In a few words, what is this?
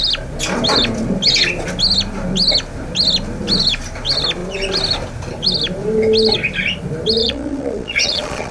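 budgerigar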